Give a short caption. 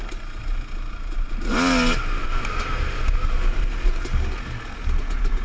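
Two-stroke dirt bike engine running under a rider on a trail.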